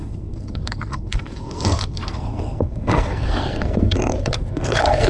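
Fishing gear being handled in a bass boat's storage compartment: an irregular run of small clicks, knocks and scrapes, with a few sharper clicks.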